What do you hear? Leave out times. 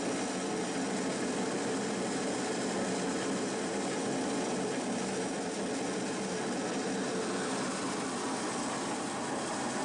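Remet GX-100 grain crusher (roller mill) running steadily under load, its rollers flattening grain while the crushed grain pours out.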